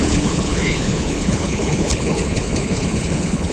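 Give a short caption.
Passenger train coaches rolling past: a steady rumble of wheels on rail with a few sharp clicks, slowly getting quieter.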